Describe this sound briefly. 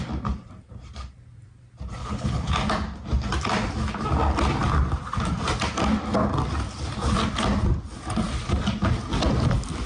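Packaging and plastic party supplies being handled and unpacked close to the microphone: irregular rustling, clatter and knocks.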